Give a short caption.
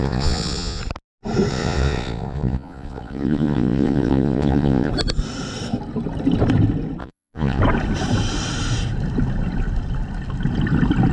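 A scuba diver breathing through a regulator underwater.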